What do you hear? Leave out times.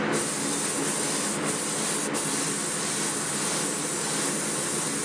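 Gravity-feed spray gun spraying ceramic coating.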